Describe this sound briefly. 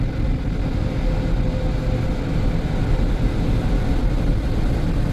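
Steady low rumble heard from inside a car's cabin, growing slowly louder, with a faint steady hum over it.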